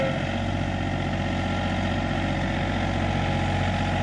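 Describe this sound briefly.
John Deere 3025E compact tractor's three-cylinder diesel engine running as the tractor drives closer at low speed, growing steadily louder as it approaches.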